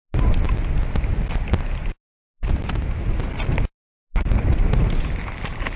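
Wind rumbling on an outdoor camera microphone, with rustling and sharp little knocks of branches as a climber moves around the eagle nest. The sound cuts out to complete silence for about half a second several times, gaps in the stream's audio.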